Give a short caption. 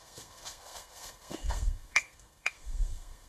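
A paintbrush rubbing grease and oil across the smoker's sheet-metal inner door, in repeated quick strokes, to give it a seasoning coat.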